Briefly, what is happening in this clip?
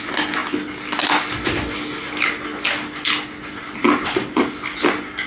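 Peanuts being chewed, a run of faint, irregular crunches.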